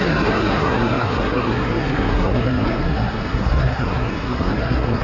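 Ocean surf washing over a rock ledge, a steady rush of white water, with wind on the microphone.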